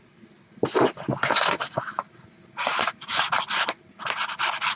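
Felt-tip marker scribbling back and forth across a sheet of paper, crossing out a line of writing, in three bouts of quick scratchy strokes.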